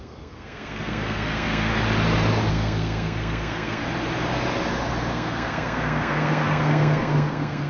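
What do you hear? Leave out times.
Road traffic passing: several vehicles go by one after another, with a steady engine hum from a truck or bus among them.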